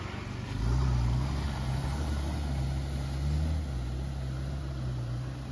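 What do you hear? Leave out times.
Four-wheel-drive engines revving as the vehicles push through deep mud holes.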